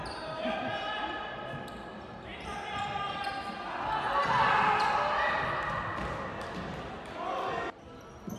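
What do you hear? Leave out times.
Players' shouts and sneakers squeaking and scuffing on a hardwood sports-hall floor, echoing in the large hall, in several bursts.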